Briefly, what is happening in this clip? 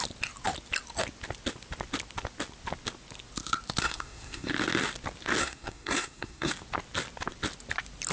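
Square potato and sweet potato chips crunched and chewed right against a close microphone: a continuous run of crisp crunches, with three louder spells of crunching.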